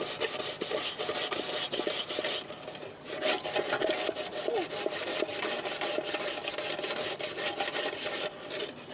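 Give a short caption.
Rapid rubbing strokes of a hand scrubbing a metal cooking pot, in runs with brief pauses.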